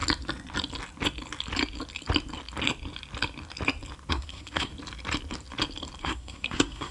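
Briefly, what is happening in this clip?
A person chewing and crunching mouthfuls of pizza crust close to the microphone: a dense run of crisp crunches and wet chews.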